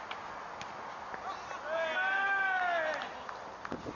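A man shouts one long, drawn-out call on a football pitch, starting about two seconds in and lasting over a second, its pitch rising then falling. A couple of sharp knocks come just before the end, with steady faint outdoor background.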